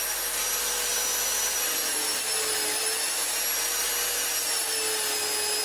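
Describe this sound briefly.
Power grinder abrading steel rebar, giving a steady grinding hiss with a motor whine.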